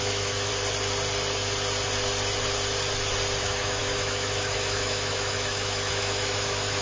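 Hiblow HP80 linear diaphragm air pump running steadily: a constant electric hum with an airy buzz on top.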